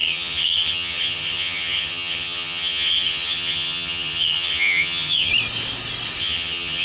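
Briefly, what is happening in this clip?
Small birds chirping in quick high clusters again and again.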